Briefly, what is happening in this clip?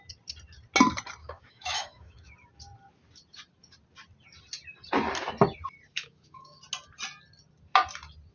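A metal spoon clinking and scraping against a metal cooking pan and small steel bowls as curry is served out: an irregular series of sharp clinks, some ringing briefly.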